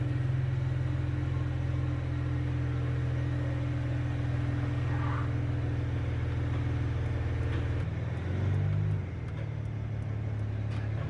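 BMW 335i's twin-turbo inline-six running at a low, steady rumble as the car rolls slowly into the garage. About seven and a half seconds in, the engine note changes and wavers as the car comes to a stop.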